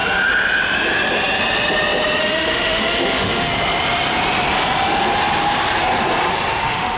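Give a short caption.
Nuremberg U-Bahn DT3 train pulling out of an underground station, its traction motor whine climbing slowly and steadily in pitch as it accelerates, over wheel and rail noise.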